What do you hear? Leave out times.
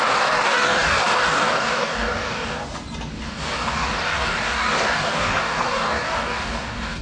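Long-handled aluminium bull float sliding over freshly placed wet concrete, smoothing the new floor.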